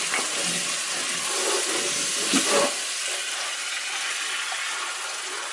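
Flour, butter and grease gravy sizzling in a cast iron skillet while a spatula stirs and scrapes through it, with a short louder moment about two and a half seconds in.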